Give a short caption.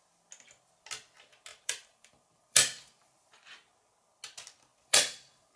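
Plastic K'nex rods snapping into connectors and pieces clicking against a wooden tabletop: irregular sharp clicks.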